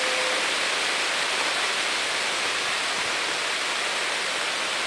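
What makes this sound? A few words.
train horn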